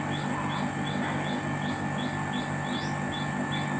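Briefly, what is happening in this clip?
Air conditioner outdoor unit running with a steady hum.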